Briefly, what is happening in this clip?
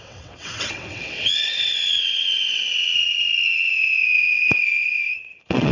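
Whistle firework going off.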